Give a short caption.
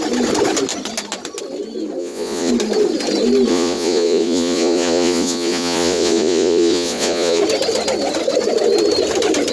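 A flock of Birmingham Roller pigeons cooing continuously in a small wooden loft, many birds overlapping into a steady warbling chorus, with scattered short clicks and rustles.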